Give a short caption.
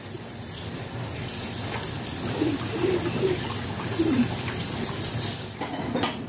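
Tap water running into a stainless steel sink while ceramic bowls and metal pots are hand-washed, with frequent clinks and knocks of dishes against each other and the sink.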